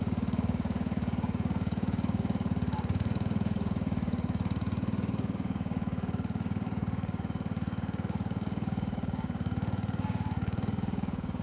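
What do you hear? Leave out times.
Sears Suburban 12 garden tractor's small engine running steadily.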